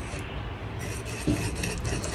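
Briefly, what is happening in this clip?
Wire whisk stirring wet batter into flour in a bowl: a run of soft scraping and rubbing strokes.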